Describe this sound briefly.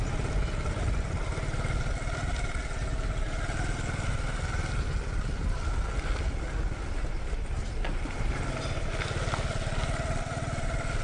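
Loud, steady low rumble of street background noise, with faint higher tones coming and going.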